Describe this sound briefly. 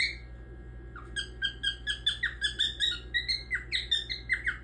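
Grey cockatiel singing.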